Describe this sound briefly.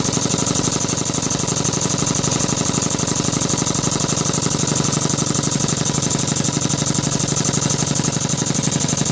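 Small brass oscillating-cylinder model steam engine running on compressed air: a fast, even beat of exhaust puffs and hiss with light mechanical clatter from the cylinder and crank. The engine is newly assembled and still maybe a little stiff, which should free up as it runs in.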